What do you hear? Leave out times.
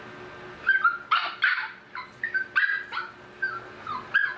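Pomeranian puppy yipping and whining.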